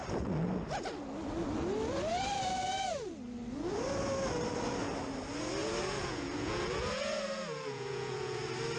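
FPV racing quadcopter's brushless motors whining, the pitch swooping up and down with each throttle change, then settling to a steady lower whine about seven and a half seconds in.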